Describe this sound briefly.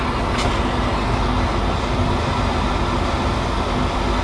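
Hand-held MAP gas torch burning with a steady hiss, its flame held on a seized bolt at the front hub to heat it loose.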